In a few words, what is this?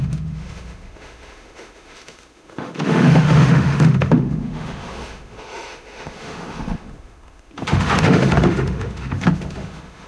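rocks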